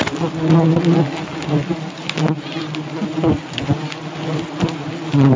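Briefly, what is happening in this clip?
A colony of honeybees buzzing close to the microphone around their exposed hanging comb: a steady hum with one clear overtone that swells and fades, broken by frequent sharp clicks and knocks.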